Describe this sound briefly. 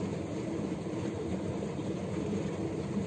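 Low, uneven rumble of wind buffeting the phone's microphone.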